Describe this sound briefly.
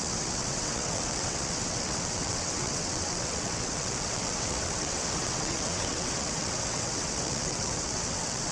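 Waterfall water rushing in a steady, dense wash of noise.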